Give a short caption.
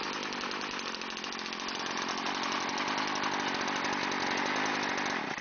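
Stihl FS 56 RC strimmer's small two-stroke engine dropping back from a throttle blip to a steady idle.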